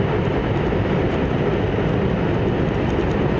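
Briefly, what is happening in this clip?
Hayabusa Shinkansen train running at speed, a steady, unbroken rumble of running noise heard from inside the passenger car.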